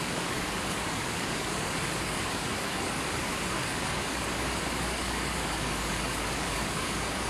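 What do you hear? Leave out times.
River water rushing steadily over and around boulders, a constant even hiss with no breaks.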